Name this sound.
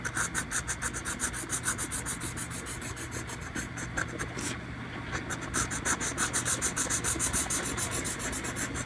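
marker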